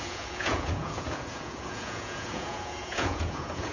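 Large mechanical stamping press running a multi-station die for sheet-metal drawing. It strikes twice, about two and a half seconds apart, each stroke a heavy low thud with a clatter, over steady machine noise.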